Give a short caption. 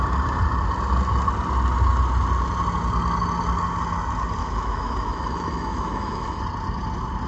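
Train Tech SFX20 sound chip inside a Lima OO gauge Class 50 diesel model, playing its diesel engine sound through a tiny speaker as the locomotive runs along the track. The sound is steady and slowly gets quieter.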